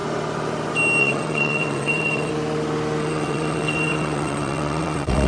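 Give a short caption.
New Holland loader's engine running steadily as its boom lifts an attachment.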